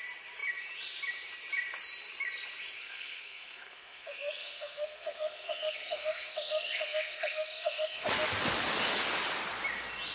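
Outdoor birdsong ambience: several birds call with repeated short chirps and falling whistles. A run of rapid lower notes, about four a second, comes midway, and a swell of rushing noise rises near the end.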